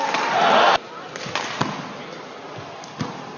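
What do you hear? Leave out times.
Badminton rally: sharp knocks of rackets hitting the shuttlecock.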